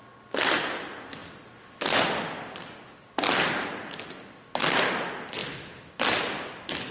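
A drill team's boot stomps in unison on a gym floor: five loud strikes about a second and a half apart, each with a long echo, with lighter hits between them.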